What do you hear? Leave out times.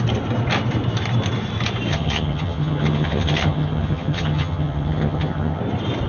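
Origami paper crackling and creasing under the fingers as it is folded and pressed flat: many short, irregular clicks and crinkles over a steady low hum.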